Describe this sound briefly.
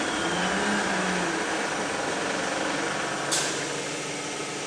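Inside a Wright StreetLite single-deck bus on the move: a steady mix of engine and road noise with occasional knocks and rattles.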